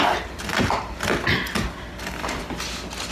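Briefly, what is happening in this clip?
A kitchen knife chopping crisp cooked bacon on a wooden cutting board.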